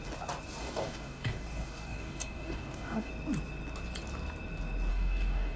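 Close-up eating sounds of crispy pata, a deep-fried pork leg: scattered wet chewing clicks and squishes, with fingers picking meat off a plate. A dull low rumble comes about five seconds in.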